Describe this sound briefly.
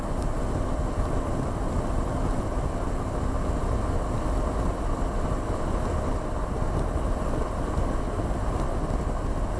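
Steady wind rush and road noise of a vehicle cruising at highway speed, about 100 km/h, with a faint, even engine hum underneath.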